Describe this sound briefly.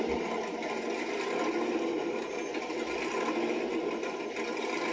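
Steady, rapid mechanical chatter with no bass, as through a laptop's small speakers.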